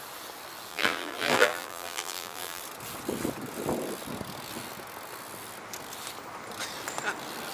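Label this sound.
BMX bike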